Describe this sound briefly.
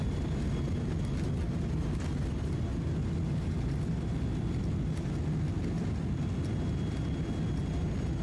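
Steady, loud low roar of an airliner cabin, engines and airflow heard from inside, during the final approach to landing.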